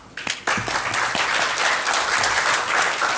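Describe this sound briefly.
Audience applauding in a conference hall.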